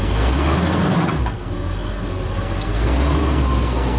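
A GM 4.3 Vortec V6 running on propane, revved with two blips of throttle: the pitch rises about half a second in, falls back after a second, then rises again and holds. The engine has just been freed after seizing from running out of oil and knocks; the owner fears it will blow.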